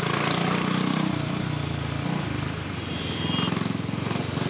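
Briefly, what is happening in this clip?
Royal Enfield Bullet 350's single-cylinder engine running at low speed, its exhaust beat steady with small rises and falls of throttle.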